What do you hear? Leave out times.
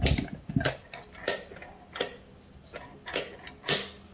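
Intermittent clicks, clinks and knocks of hand work on a Rochester 4GC four-barrel carburetor: a screwdriver on the choke housing and the metal carburetor body and small parts handled and set down on the bench.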